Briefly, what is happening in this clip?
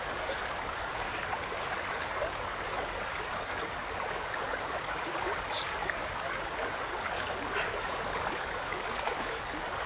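Shallow river water running steadily over stones: an even rush of a small riffle.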